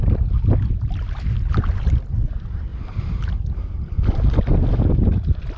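Heavy wind rumbling on the microphone over choppy water, with water lapping and splashing throughout; near the end a hooked speckled trout thrashes at the surface.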